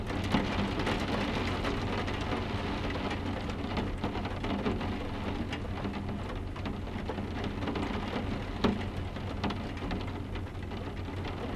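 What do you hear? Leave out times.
Soft steady rain, many small drops tapping on window glass, swelling and easing a couple of times.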